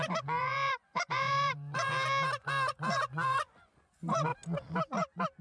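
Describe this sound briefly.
Goose calling.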